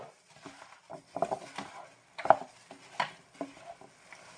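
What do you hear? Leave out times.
Irregular knocks, clatters and soft rustling as raw chicken pieces are handled with plastic-gloved hands in a large bowl.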